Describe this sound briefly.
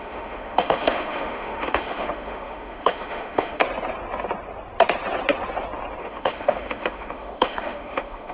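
Fireworks display going off.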